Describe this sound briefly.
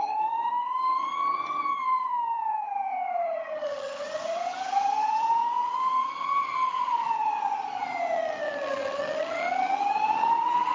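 Renault Midlum fire engine setting off on an emergency call.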